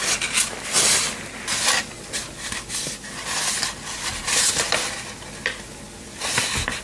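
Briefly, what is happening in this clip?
Victorinox Ranger Swiss Army knife being handled, its metal blades and tools clicking and scraping as they are opened and closed.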